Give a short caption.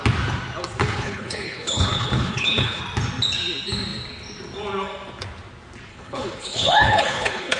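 Basketballs bouncing on a gym's hardwood floor, many sharp bounces in a large hall.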